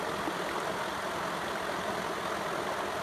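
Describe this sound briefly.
Shallow stream flowing over stones and sand, a steady, even rush of water.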